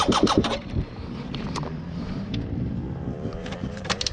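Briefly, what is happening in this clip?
Beta enduro motorcycle engine revving in repeated bursts as the throttle is opened and shut on a rocky climb.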